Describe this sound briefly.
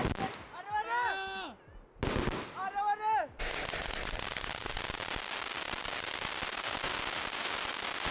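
A consumer firework battery (cake) firing: a rapid string of shots and bursts heard in choppy, cut-up segments.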